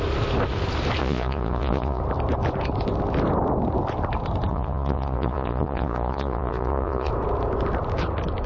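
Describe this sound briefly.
Yamaha scooter's engine running steadily under wind buffeting on the microphone, with sharp knocks and clicks from riding a rough, wet gravel road.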